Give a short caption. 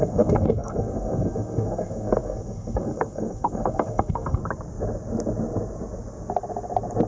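Low, muffled rumble of flowing river water heard through an underwater camera's housing, with scattered small clicks and ticks.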